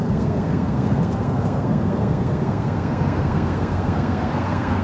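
Steady low rumble of distant road traffic.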